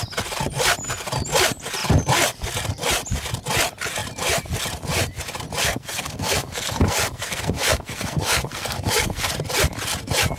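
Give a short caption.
Wooden-framed bow saw cutting through a dry, hard conifer log.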